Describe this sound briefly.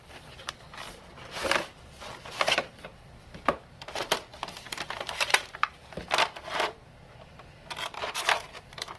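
Hands opening a cardboard toy box and handling the clear plastic tray holding an action figure: scattered taps, clicks and plastic crinkles.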